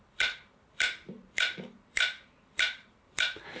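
Phone metronome app clicking steadily at 100 beats per minute: six short, evenly spaced clicks, with finger snaps kept in time with them.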